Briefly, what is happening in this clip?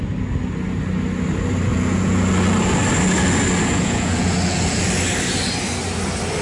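A CrossCountry Voyager diesel-electric multiple unit running through a station, its underfloor diesel engines giving a steady low drone over the rail and wheel noise.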